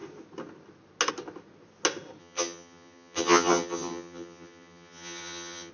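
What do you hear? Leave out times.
Pie Face game's handle being turned in separate clicks.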